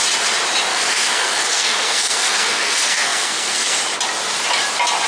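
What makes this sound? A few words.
spray gun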